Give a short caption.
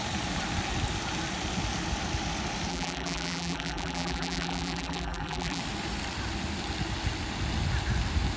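Steady hiss of a pond's spray fountain.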